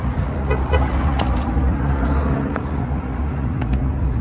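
Low rumbling handling noise from the phone being moved about, with a few light clicks and taps and a brief pair of chirp-like pips about a second in.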